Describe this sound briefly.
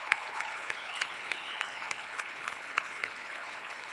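Large audience applauding.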